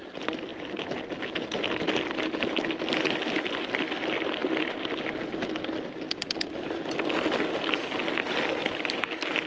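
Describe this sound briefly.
Mountain bike tyres rolling down a loose gravel and dirt track, a dense crunching and crackling with the bike rattling over stones.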